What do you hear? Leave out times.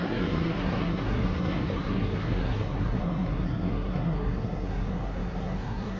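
Steady rushing noise of wind on a moving bicycle's camera microphone, mixed with the bicycle's tyres rumbling over brick pavement.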